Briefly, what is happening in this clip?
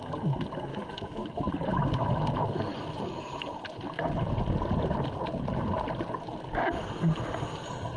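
Scuba regulator breathing heard underwater through a camera housing.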